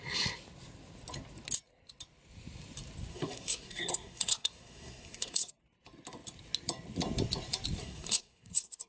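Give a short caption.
Irregular metallic clinks and rattles of a new rear brake pad being pushed into its caliper carrier on a Toyota Avensis T27.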